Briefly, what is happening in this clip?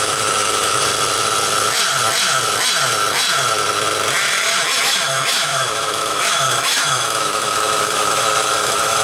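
Sirio .23 nitro engine in an RC truck, running with a high, buzzy idle.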